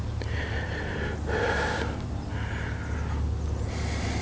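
A man's soft breathing close to the microphone, several breaths in and out, over a low steady rumble.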